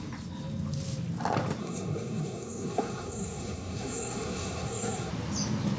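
One sharp, loud knock about one and a half seconds in, over a steady low rumble, while small birds give short high chirps every half second or so through the middle.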